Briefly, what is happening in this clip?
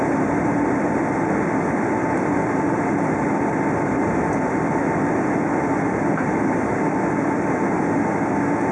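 Cabin noise inside a Boeing 777-300ER taxiing: a steady, even rumble with a constant high tone running through it, unchanging throughout.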